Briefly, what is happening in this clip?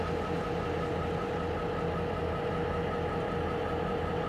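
Diesel engine of a Norfolk Southern EMD GP38-2 locomotive, a 16-cylinder two-stroke, running close by with a steady drone and whine.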